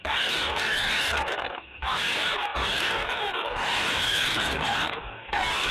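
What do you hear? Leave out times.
Toy-grade JLX Overdrive RC car's electric drive motor and gears whining in loud bursts as it drives over grass and leaves, heard close up from a camera on the car. There are four runs.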